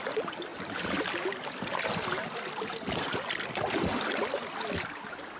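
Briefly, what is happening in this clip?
River water rushing and splashing over a shallow, fast stretch around a small rowing boat, with scattered sharp knocks.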